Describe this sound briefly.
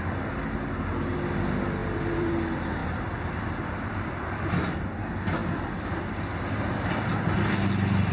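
XCMG crawler excavator's diesel engine running under steady road traffic, with knocks and crashes as block and timber debris comes down.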